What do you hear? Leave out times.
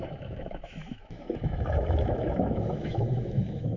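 Water gurgling and sloshing as heard by a camera underwater: muffled and low.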